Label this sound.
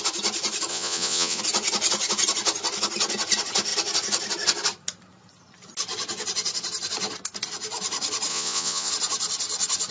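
handsaw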